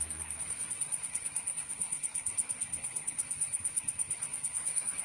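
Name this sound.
wheel loader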